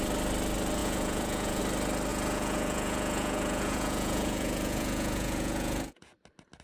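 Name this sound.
boat engine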